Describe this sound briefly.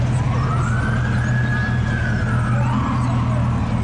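Siren wailing in slow rises and falls.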